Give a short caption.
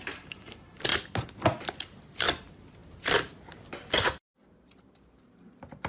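Hand squeezing brown slime packed with beads and hard charms, giving a dense run of sharp clicks and pops.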